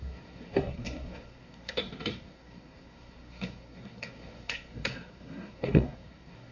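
Torque wrench and socket on the cylinder-head bolts of a Tecumseh HSK70 engine: a handful of separate sharp metal clicks at irregular intervals, the loudest about six seconds in, as the bolts are brought up to 200 inch-pounds.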